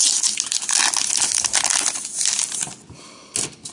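Wrapper of a Topps Heritage baseball card pack being torn open and crinkled by hand, stopping about three seconds in, with a single click shortly after.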